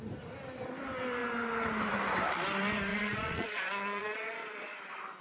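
Racing go-kart engine passing close: its pitch drops as it slows for the corner, then climbs again as it accelerates away, growing fainter near the end.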